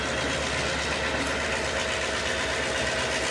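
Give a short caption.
EMD diesel locomotive running steadily as it moves a cut of boxcars, a low engine throb with a thin steady whine above it. The wheels roll over the rails, and the sound grows slowly louder as the locomotive comes closer.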